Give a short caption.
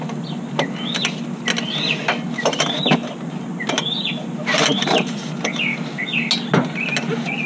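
Ratcheting torque wrench clicking in short, irregular strokes as the big coilover-to-knuckle bolts are tightened down. Birds chirp in the background.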